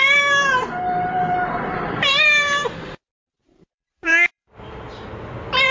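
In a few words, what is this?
cat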